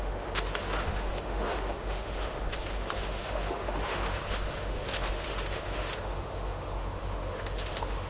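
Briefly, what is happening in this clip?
Small outrigger boat at sea: water lapping and slapping against the hull over a steady low rumble, with scattered light clicks and splashes.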